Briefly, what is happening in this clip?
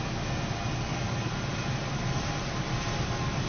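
Seoul Metro 4000-series electric subway train running, heard from inside the passenger car as a steady low rumble.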